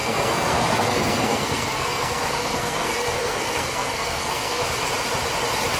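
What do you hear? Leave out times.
Freight train passing close by.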